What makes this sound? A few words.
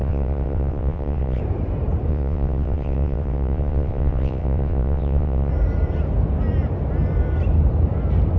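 birds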